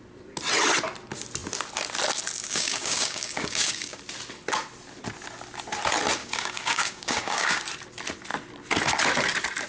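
Plastic wrap torn off a trading-card hobby box, then its foil card packs lifted out and handled: a run of irregular crinkling and tearing starting about half a second in.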